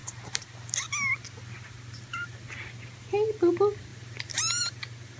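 Persian kittens about four weeks old mewing: a few thin, high mews, the loudest and longest near the end, rising and then falling in pitch.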